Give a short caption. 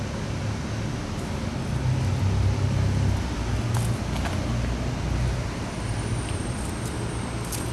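Road traffic noise.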